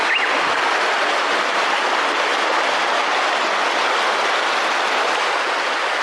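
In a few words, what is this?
stream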